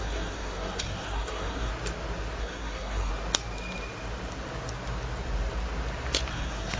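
Back cover of a Desire G7 (A3) Android phone being pressed and snapped onto the body: a string of small, sharp clicks, one sharper near the middle and a few close together near the end, over a steady low hum.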